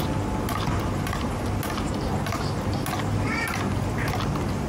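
Light clinks and taps of a metal ladle and utensils against bowls and the soup pot, short sharp clicks every half second or so, over a faint steady low hum.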